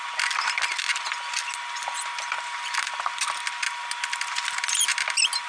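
Small screwdriver backing out the tiny side screws of a laptop LCD panel: scattered light metal clicks and ticks with a few little squeaks, and a faint steady high tone underneath.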